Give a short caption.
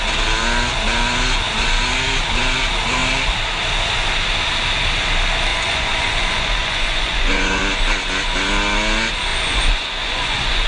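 Yamaha YZ two-stroke dirt bike engine under hard acceleration, its pitch climbing and dropping again and again as it revs up and shifts through the gears, with wind rushing over the microphone at speed.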